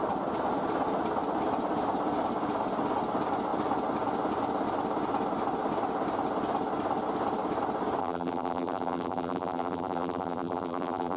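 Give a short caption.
BR Class 24 diesel locomotive's six-cylinder Sulzer engine running as the locomotive draws into the platform and comes alongside.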